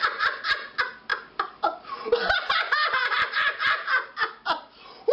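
A man laughing loudly and theatrically, a long cackle in rapid pulses that breaks off briefly near the end and then picks up again.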